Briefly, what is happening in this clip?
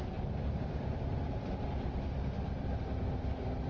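Interior of a 2007 Eldorado National EZ Rider II transit bus under way: its Cummins B Gas Plus natural-gas engine runs steadily beneath a rumble of road noise and cabin rattles.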